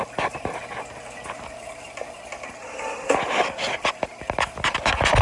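Handling noise from a phone being moved about: scattered clicks and knocks, louder in the last second or so, over a low steady hum that stops about three seconds in.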